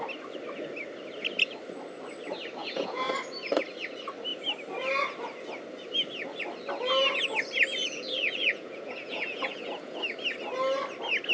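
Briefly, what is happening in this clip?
Young poultry chicks peeping in rapid high chirps.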